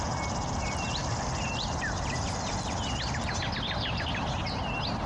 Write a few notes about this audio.
Morning, Birds, Campfire, Street Traffic